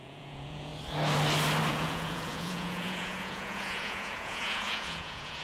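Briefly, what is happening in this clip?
Small car's four-cylinder engine accelerating hard at full throttle.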